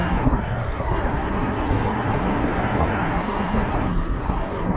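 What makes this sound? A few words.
wind and traffic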